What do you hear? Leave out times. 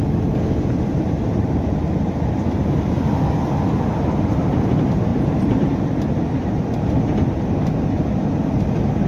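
Truck engine and road noise heard from inside the cab: a steady low rumble while cruising along the highway.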